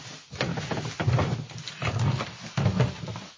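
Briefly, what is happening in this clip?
Footsteps of people climbing a staircase.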